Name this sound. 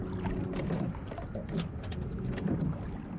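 boat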